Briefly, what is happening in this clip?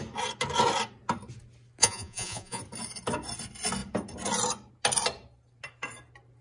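Scraping and rubbing in a Harman pellet stove's sheet-metal ash compartment as ash and soot are cleared out.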